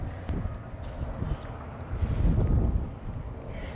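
Wind buffeting the camera microphone: a low, gusty rumble that swells loudest around the middle.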